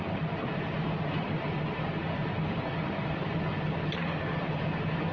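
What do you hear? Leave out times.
Steady low machine-like hum.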